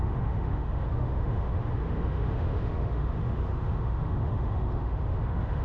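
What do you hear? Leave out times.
Motorcycle riding along a highway.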